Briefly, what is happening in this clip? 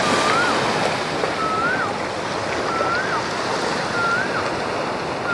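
Surf washing onto a sandy beach, swelling louder now and then.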